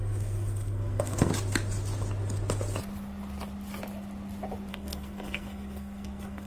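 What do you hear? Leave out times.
Unboxing handling noise: plastic bags crinkling, cardboard packaging rustling and hard plastic vacuum parts clicking and knocking against each other and the box, in scattered short sounds.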